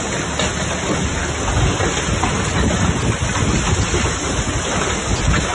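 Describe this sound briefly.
Hail and heavy rain pelting down: a dense, steady hiss with many sharp ticks of hailstones striking.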